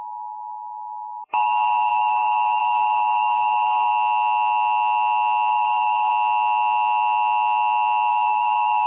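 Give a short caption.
Emergency Alert System activation.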